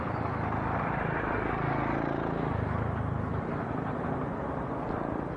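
Motorcycle engine running, with steady wind noise over it; the sound swells briefly about two seconds in.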